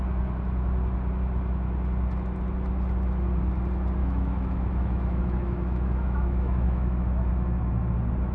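Kempang motorboat's engine running steadily, a constant low drone with a rushing noise over it.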